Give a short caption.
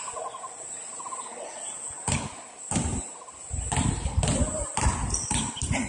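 Soccer ball being kicked on an outdoor pitch: a few sharp thuds.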